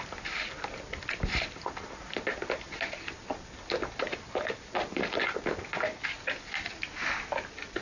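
Shar Pei dog eating a piece of apple held in a hand: many small, irregular crunches and mouth clicks, faint.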